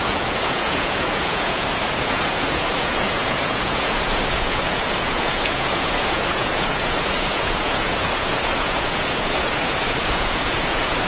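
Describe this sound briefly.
Waterfall rushing close by: a steady, unbroken wash of falling water.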